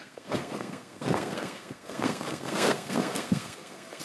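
Handling noise: a handful of soft rustling swishes and light knocks as the phone or camera is moved about and things are picked up over a fabric bedspread.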